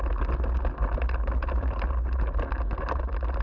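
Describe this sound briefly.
Steady wind rush buffeting a handlebar-mounted camera's microphone, over the rumble of wheels rolling fast on a rough dirt track, with scattered small ticks and rattles from the ride.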